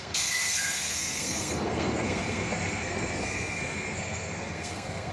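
The air-operated sliding doors of a KiHa 0-series diesel railcar closing: a click, then a sudden loud hiss of released air about half a second in that dies away a second later. The railcar's diesel engine is running steadily underneath.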